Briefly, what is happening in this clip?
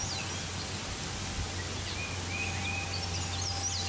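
Outdoor wind rumbling on the microphone.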